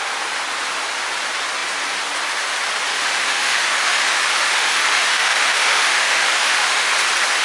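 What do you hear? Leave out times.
Wind rustling through tree leaves.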